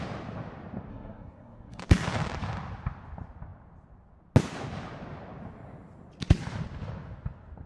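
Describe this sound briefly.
Aerial firework shells bursting one after another.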